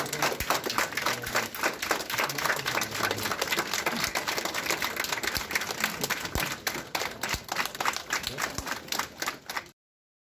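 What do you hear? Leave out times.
Crowd applauding.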